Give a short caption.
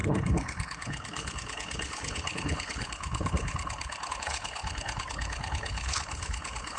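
Small boat engine running steadily at low revs aboard an outrigger fishing boat.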